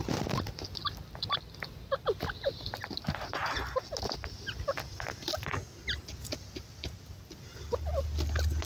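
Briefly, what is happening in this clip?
Grey francolin foraging on dry soil: scattered short clicks of its bill pecking and scratching the ground, with a few brief soft chirps.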